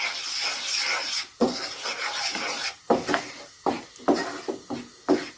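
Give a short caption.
Wooden spoon stirring and scraping flour roasting in ghee around a steel frying pan, with irregular knocks of the spoon against the pan.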